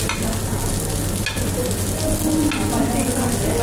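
Food sizzling on the hot grill plate of an electric hot-pot-and-grill cooker, with three sharp clicks of a utensil against the plate about a second apart.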